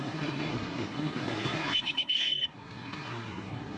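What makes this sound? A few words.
motorcycle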